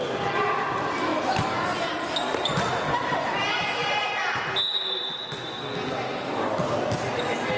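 A handball bouncing on a hard sports-hall floor among echoing shouts and footsteps. About four and a half seconds in, a steady high referee's whistle blows for about two seconds.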